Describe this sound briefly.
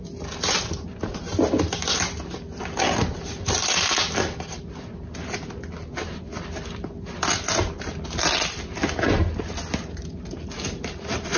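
Plastic wrapping on a parcel being picked at, torn and peeled off by hand, crinkling in irregular bursts.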